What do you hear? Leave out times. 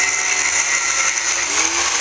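Electric angle grinder running continuously as its disc cuts into the metal motor-and-pump unit of a Kärcher pressure washer. Its pitch dips and recovers several times as the disc is pressed into the cut.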